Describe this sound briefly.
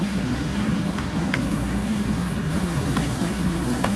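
JCB 3DX backhoe loader's diesel engine running steadily under working load as the backhoe arm digs and moves soil. A few sharp knocks stand out over the engine.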